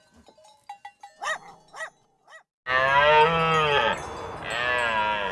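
Two long, wavering, moo-like animal calls, the first about two and a half seconds in and the louder, the second about a second later, after a few faint small sounds.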